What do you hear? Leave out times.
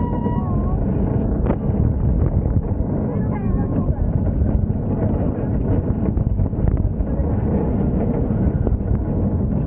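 Cheetah Hunt steel roller coaster train running fast along the track from the front row: a steady heavy rush of wind and track noise.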